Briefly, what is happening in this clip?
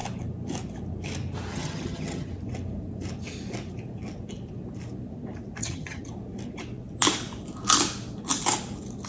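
Close-up chewing of crisp raw vegetables and fresh herbs.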